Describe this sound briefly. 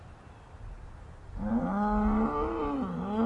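Cows mooing in distress.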